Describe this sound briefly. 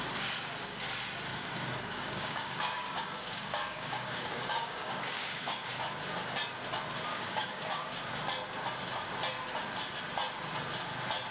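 Machinery noise in a metal workshop.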